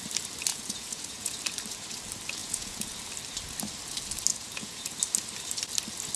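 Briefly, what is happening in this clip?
Steady rain falling, with many sharp taps of single drops landing close by over an even hiss.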